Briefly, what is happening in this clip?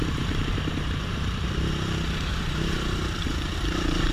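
Off-road trail motorcycle engine running while riding.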